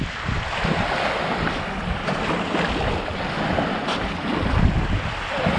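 Small waves washing on a sandy shore, with gusts of wind buffeting the microphone, the strongest at the very start and another about five seconds in.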